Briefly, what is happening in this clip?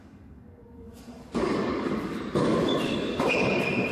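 Tennis ball struck back and forth by racquets in a quick doubles rally on an indoor court.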